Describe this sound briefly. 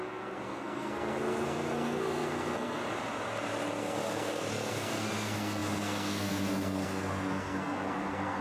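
Audi R8's 4.2-litre V8 accelerating, its engine note climbing.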